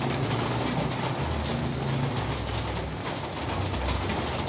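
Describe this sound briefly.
Goat browsing leaves at a bamboo fence.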